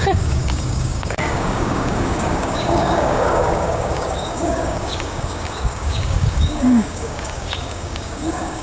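Outdoor summer ambience of insects chirping, scattered short high chirps over a faint steady high drone, with a soft rustling haze. A few brief vocal sounds come right at the start and one short one about six and a half seconds in.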